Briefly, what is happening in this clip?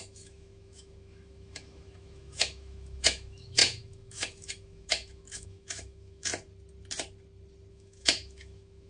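Kitchen knife slicing shallots on a wooden cutting board.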